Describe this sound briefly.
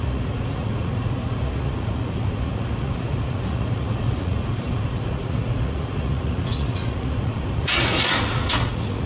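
Steady low machine hum of commercial kitchen equipment.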